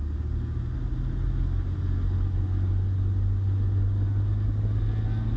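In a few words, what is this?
aircraft engine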